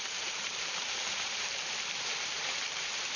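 Fountain water pouring in streams off a bronze sculpted head and splashing down, a steady, even rush of falling water.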